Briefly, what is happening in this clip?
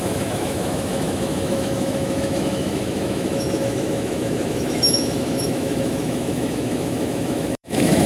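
Bangladesh Railway diesel locomotive's engine running with a steady drone and a held tone.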